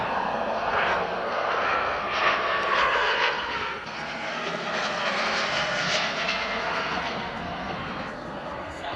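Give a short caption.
Turbine-powered CARF Tutor model jet making low passes.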